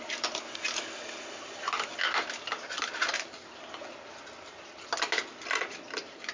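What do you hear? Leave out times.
Raccoon kit eating dry kibble from a stainless steel bowl: sharp crunching and clicking as it chews and paws at the pellets, with light clinks of the metal bowl, coming in several bursts.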